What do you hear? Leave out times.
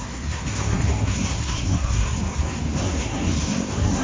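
Freight train cars rolling past close by: a steady low rumble of steel wheels on rail.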